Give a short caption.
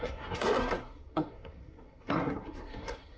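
Plastic interior door trim panel of a Toyota 4Runner being pulled off the door, with its retaining clips popping out.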